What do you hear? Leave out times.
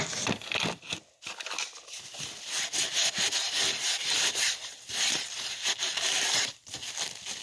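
Handling noise on a phone's microphone: irregular rubbing and scraping with sharp knocks.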